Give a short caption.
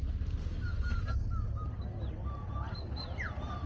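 Birds chirping, with many short, quick calls over a steady low rumble.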